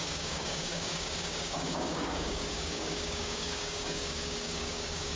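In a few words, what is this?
elevator door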